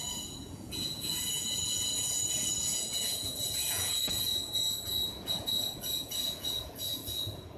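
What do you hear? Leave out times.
CN freight train's wheels squealing as the cars roll past. Shrill tones come and go in bouts over a steady rumble of wheels on rail, typical of flanges rubbing as the train curves through the junction onto the diverging route.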